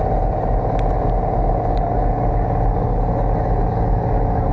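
Vehicle ferry's engine running steadily, a constant pitched hum. Two faint clicks come about one and two seconds in.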